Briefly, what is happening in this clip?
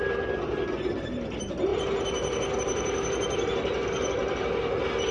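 Lifeboat davit winch running with a steady mechanical whine as it works the boat on its falls.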